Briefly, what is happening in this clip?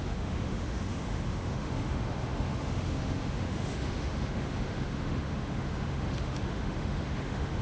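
Steady low rumble of distant road traffic.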